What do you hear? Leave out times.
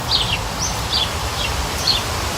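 Small birds chirping in woodland.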